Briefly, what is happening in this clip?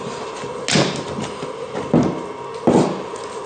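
Grey cloth duct tape pulled off its roll in several short rips while it is wrapped around two plastic bottles.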